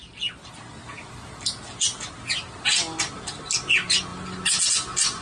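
Budgerigar giving a run of short, sharp chirps and squawks, sparse at first and coming thicker and louder near the end.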